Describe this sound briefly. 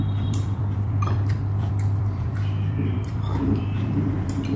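Eating sounds: chewing with scattered light clicks and taps of wooden chopsticks against a bowl.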